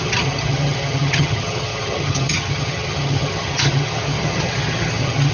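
A screwdriver tip clicking and scraping against the inside of a Dongcheng marble cutter's metal motor housing, where the field coil sits: about five sharp, irregular clicks.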